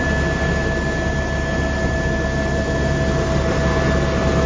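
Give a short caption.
Steady noise of a helicopter in flight heard inside its cabin: a low rumble with two high, steady whining tones over it.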